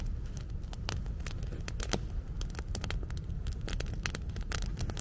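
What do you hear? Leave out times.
Wood campfire of dry branches crackling, with many sharp, irregular pops and snaps over a low steady rush.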